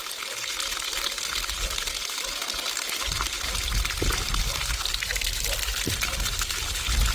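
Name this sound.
water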